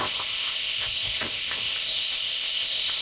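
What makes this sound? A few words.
wrench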